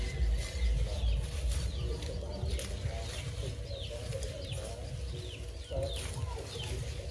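Birds chirping over and over in short falling notes, with a few sharp snaps as water spinach stems are cut with a knife.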